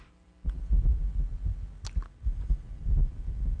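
A low, uneven throbbing bass sound in the background, with one faint click about two seconds in.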